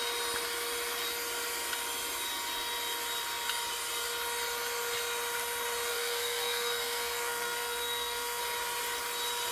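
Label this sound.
vacuum cleaner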